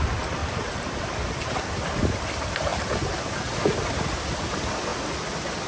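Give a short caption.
Water rushing steadily through an opening breached in a beaver dam and running down the channel.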